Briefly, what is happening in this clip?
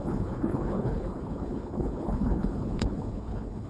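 Rolling thunder.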